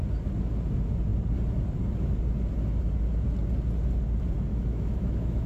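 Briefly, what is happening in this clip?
A car driving at road speed: a loud, steady low rumble of tyre and engine noise.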